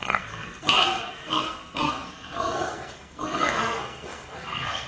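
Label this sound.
pig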